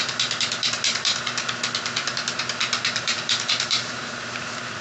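Buttons pressed over and over in quick, irregular clicks, about eight or nine a second, as an ASMR trigger. The clicking stops about three and a half seconds in.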